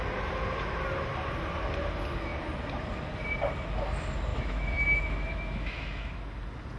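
Hamburg Hochbahn DT 2 U-Bahn train pulling in and braking at the platform: rolling noise with a falling motor whine, and short high brake squeals about three and four and a half seconds in. The noise dies down as the train comes to a stop.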